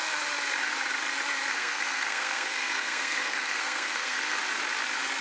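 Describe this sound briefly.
Parkside PKSA 20-Li B2 20 V cordless chainsaw running and cutting through a 195 by 125 mm timber beam: a steady electric motor whine with chain and sawdust noise.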